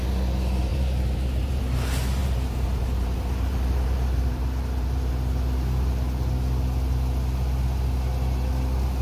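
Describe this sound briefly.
Single-engine airplane's piston engine and propeller droning steadily in level flight, heard from inside the cockpit.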